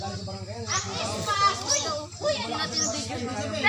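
Children's high-pitched voices calling out and shouting excitedly, starting about a second in.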